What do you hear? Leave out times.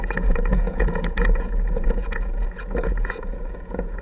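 Off-road motorcycle engine running at a low, steady pace on a rough rocky trail.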